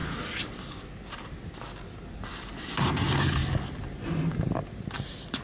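Pages of a hardcover photo book being turned by hand: paper rustling and sliding, several times, with the loudest turn about two and a half seconds in.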